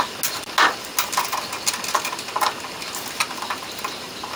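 Scattered light clicks and taps of hands and a small tool working motor wires loose from the terminals inside a machine's metal electrical box, with one sharper click about a second in.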